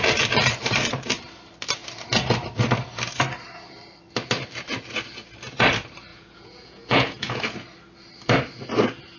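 Wheeled pizza cutter rolling through a baked pizza and clicking and scraping on the metal baking tray under it. A rapid clatter of clicks comes first, then a looser run, then several single sharp clicks a second or so apart.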